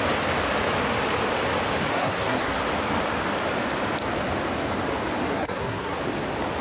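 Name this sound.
river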